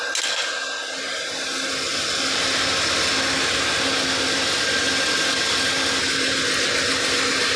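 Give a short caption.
Steady drone of an Amtrak P42DC diesel locomotive idling.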